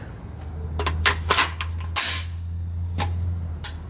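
Handling noise from gear being moved at a shooting bench: a string of separate sharp clicks and knocks, with one longer scrape about two seconds in, over a low steady hum.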